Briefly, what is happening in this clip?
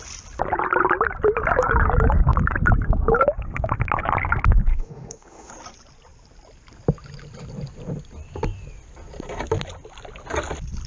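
Kayak paddles splashing in shallow water.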